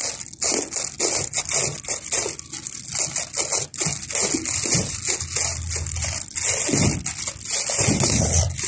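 Thin disposable plastic glove crinkling and rustling as it is pulled onto a hand and flexed, a fast, irregular crackle.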